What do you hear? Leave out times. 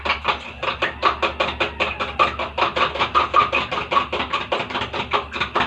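Metal spoon beating raw eggs in a clear plastic cup.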